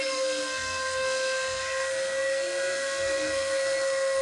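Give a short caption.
Trim-router spindle of a CNC router running at a steady high whine while its bit mills a pocket into a wooden block.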